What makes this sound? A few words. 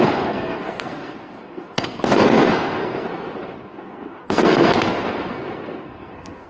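fireworks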